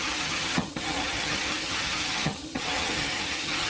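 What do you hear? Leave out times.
Bestarc BTC500DP plasma cutter cutting rusty expanded steel mesh: a loud, steady hiss of arc and air with a hum underneath.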